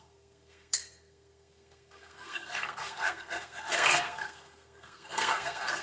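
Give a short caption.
Metal spoon stirring and scraping through hot milk in a metal saucepan as cornflour slurry is stirred in, in a few soft rubbing swells.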